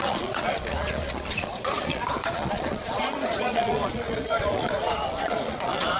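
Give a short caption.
Pickleball rally: sharp pops of paddles striking a hard plastic pickleball at irregular intervals, over a steady background of people's voices.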